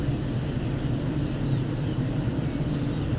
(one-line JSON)
{"title": "Green Ln, Malton, UK - bee hives ...", "date": "2020-06-26 05:50:00", "description": "bee hives ... dpa 4060s clipped to bag to Zoom H5 ... all details above ...", "latitude": "54.13", "longitude": "-0.56", "altitude": "105", "timezone": "Europe/London"}